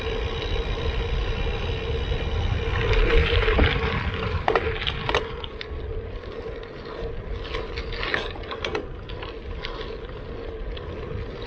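Gravel bike riding along a gravel road, heard from a handlebar-mounted action camera: a steady rush of wind and tyre noise, louder about two and a half seconds in, with a few sharp rattles as the bike goes over bumps.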